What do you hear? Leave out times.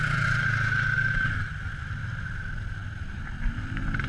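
ATV engines running as quads ride past close one after another, over a steady low engine hum and whine.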